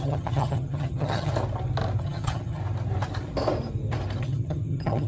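Irregular metallic clinks and knocks, like parts or tools being handled, over a steady low hum.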